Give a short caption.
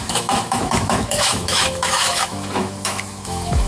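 A long-handled metal spoon stirs and scrapes around a wok in quick, irregular strokes, with oil sizzling underneath. A seasoning base of garlic-onion, stock cubes and terasi is frying in oil and butter.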